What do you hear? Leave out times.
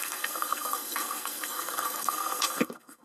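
Tap water running into a bathroom sink.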